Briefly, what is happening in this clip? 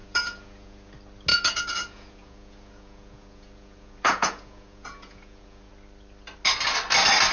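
A metal spoon clinking and scraping against a stainless steel saucepan as boiled strawberry-tree fruit is emptied into a cloth strainer over a pot, a series of light clinks and taps, some briefly ringing.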